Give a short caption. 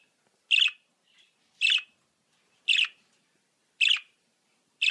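Budgerigar calling: a scratchy burst of chatter.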